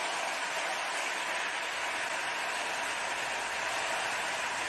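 Heavy wind-driven rain pouring down in a violent storm, with storm wind: a steady, dense hiss.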